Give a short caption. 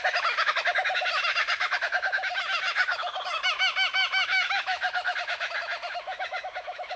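Chorus of animal calls: dense, rapidly pulsing trills held at steady pitches.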